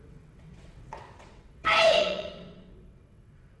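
A karate kiai: one loud, sharp shout that falls in pitch and dies away, about two seconds in, on landing the jump in a Shotokan kata. A brief rustle of movement comes about a second before it.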